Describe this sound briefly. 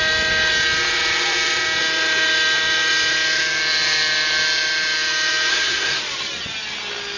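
Nitro glow-engine RC helicopter running with 600 mm main blades: a loud, steady whine of engine and rotors while it flies.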